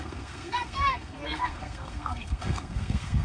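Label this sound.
children splashing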